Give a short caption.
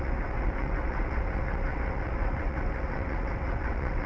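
Steady background noise: an even hiss over a low hum, with a faint steady tone.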